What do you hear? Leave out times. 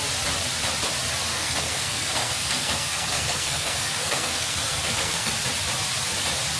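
Steady rain falling: an even hiss with no separate drops, knocks or other events standing out.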